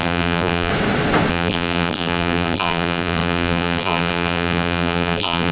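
Kitchen knife clicking against a cutting board as apples are cut, five separate clicks a second or so apart, over a steady low background noise.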